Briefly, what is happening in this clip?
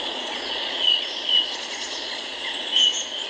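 Birds chirping and calling over a steady hiss.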